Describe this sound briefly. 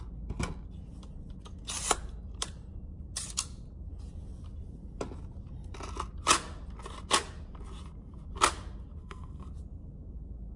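Gunshots in an indoor shooting range.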